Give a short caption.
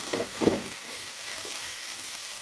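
Prawns frying in hot oil in a pan, nearly done: a steady sizzle throughout. A utensil stirring them scrapes and knocks against the pan now and then.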